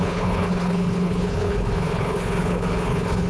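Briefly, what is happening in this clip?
Engine of a towable drum plaster mixer running steadily at a constant speed, a continuous even hum that does not change.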